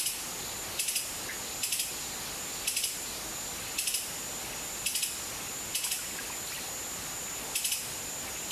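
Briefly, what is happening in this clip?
Insects chirping outdoors.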